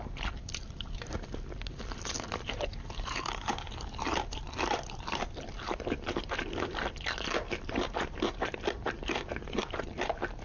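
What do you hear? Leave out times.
Close-miked eating of sauce-glazed fried chicken, with the batter crunching and crackling through bite after bite of chewing.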